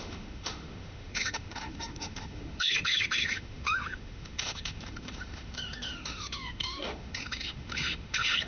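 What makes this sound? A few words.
budgerigar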